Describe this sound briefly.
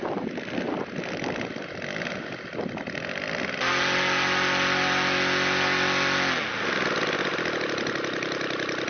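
Roto 130 FSI inline three-cylinder model aircraft engine running with its propeller.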